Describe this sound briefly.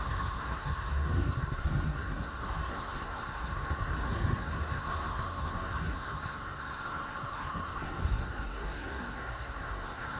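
Electric Copter X 250 RC helicopter's motor and rotors whining steadily.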